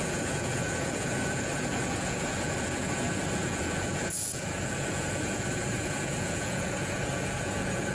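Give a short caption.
TIG torch fusing a tack on 316L stainless pipe.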